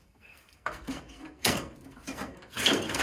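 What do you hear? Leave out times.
Irregular clicks, taps and knocks of a plastic grille being handled and pushed into place on the front of a Nissan D21 Hardbody pickup.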